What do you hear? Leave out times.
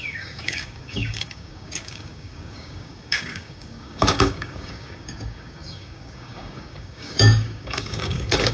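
Scattered sharp taps and knocks of hen's eggs being cracked and their shells handled over a bowl and a plastic tub.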